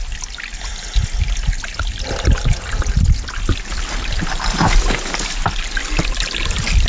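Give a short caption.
Boots knocking and scuffing on bare rock as a hiker scrambles up a steep granite slab and boulders: many irregular footfalls over a soft hiss.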